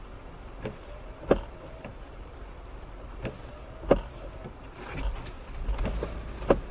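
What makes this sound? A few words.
windscreen wiper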